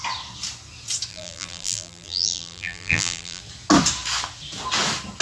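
Machete chopping into tree branches: three sharp strikes in the second half, a second and a half apart and then closer, with fainter knocks before them. Birds chirp in between.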